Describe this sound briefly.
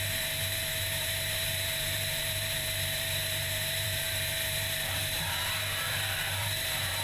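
Mazak Variaxis i700 five-axis machining centre running, its axis drives moving the spindle head down over the workpiece and back up with a steady whine and low hum.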